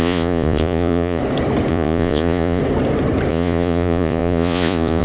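Steady low rumbling noise of wind on the microphone and choppy river water lapping against a rocky shore.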